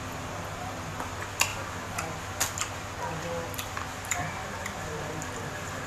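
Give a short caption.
A few scattered sharp clicks.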